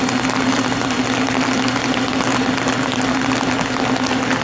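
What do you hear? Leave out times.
Steady rain falling, with many separate drops heard hitting surfaces, over a steady low hum.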